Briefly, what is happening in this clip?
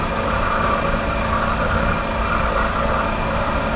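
Steady background hum and hiss of the narration microphone's room tone.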